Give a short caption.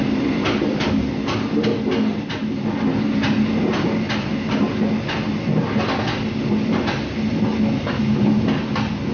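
Mugunghwa-ho passenger train running at speed, heard from inside the coach: a steady rumble of wheels on rail.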